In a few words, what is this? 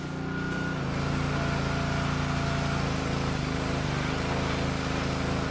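pressure washer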